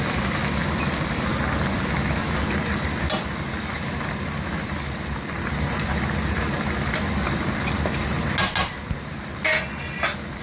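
Pork rib braise simmering in a pan, a steady bubbling hiss. Metal tongs click against the pan once about a third of the way in and a few times in quick succession near the end.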